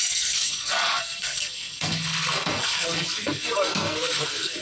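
Large katla fish being cut on an upright curved blade fixed in a wooden block: wet scraping and slicing, with a few sharp knocks about two, two and a half and four seconds in.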